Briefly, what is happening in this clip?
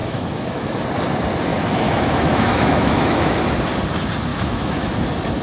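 Small waves breaking on a sandy beach and washing up the shore.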